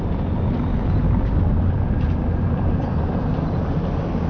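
Steady low outdoor rumble of wind on the microphone, with faint traffic noise under it.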